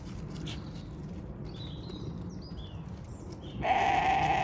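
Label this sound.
sheep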